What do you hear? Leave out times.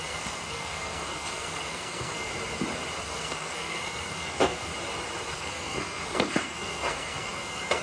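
Steady drone of workshop machinery with two thin high whines running through it. Over it come a few sharp slaps and knocks from dough sheets being handled on a floured metal tray.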